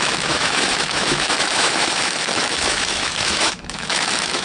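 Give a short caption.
Plastic mailer bag and the plastic garment bags inside crinkling and rustling steadily as hands open the package and rummage through it, with a few brief pauses.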